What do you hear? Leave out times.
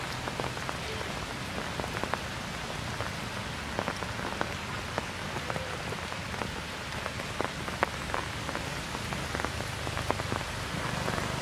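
Steady rain falling, a constant hiss with many separate drops striking close by.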